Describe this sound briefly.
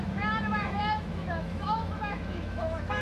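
Several people's voices, overlapping and not clearly worded, over a steady low hum of road traffic.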